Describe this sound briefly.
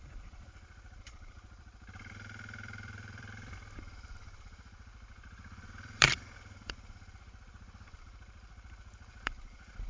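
Suzuki DR650 single-cylinder engine running steadily as the bike rides a rough dirt trail, with scattered sharp knocks and clatter from the bike jolting over the ground.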